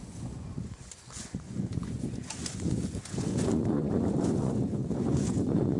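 Wind buffeting the camera microphone outdoors as a low, noisy rumble that grows stronger about two and a half seconds in, with light rustling and clicks over it.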